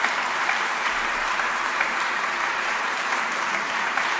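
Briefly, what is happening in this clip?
Concert audience applauding.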